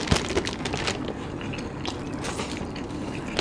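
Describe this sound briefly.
Close-up crunching and crackling of eating, in irregular bursts: chewing crunchy food and handling the food on its newspaper wrapping.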